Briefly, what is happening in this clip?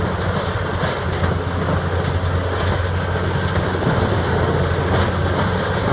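Terex TBG640 horizontal grinder running under load, chewing up tree stumps and roots: a steady low engine drone under a dense, noisy grinding clatter with frequent short knocks of wood being broken.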